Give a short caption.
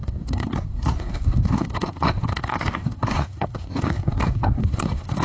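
Clay roof tiles being lifted and stacked, knocking against one another in many irregular clunks.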